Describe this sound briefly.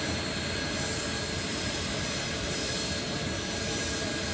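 Boeing P-8A Poseidon's twin CFM56 turbofan engines whining steadily at taxi power as the jet rolls along the ramp.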